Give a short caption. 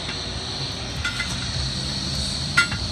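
Steel tire iron clinking against the lock ring and steel rim of a multi-piece truck wheel as it is pried around the rim, checking that the ring is locked in place. There are about six short metallic clinks, irregularly spaced.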